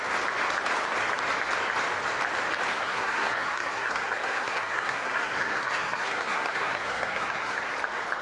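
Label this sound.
applause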